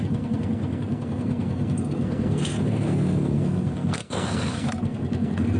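Cordless drill motor running steadily under load on a motorcycle cylinder head. It stops for a moment about four seconds in, then runs on.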